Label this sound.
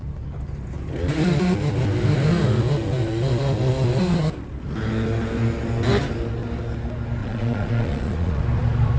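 tractor engine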